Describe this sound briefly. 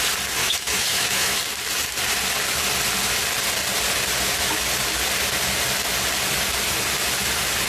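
Cabbage, carrot and shimeji mushrooms sizzling as they fry in a stainless steel pot.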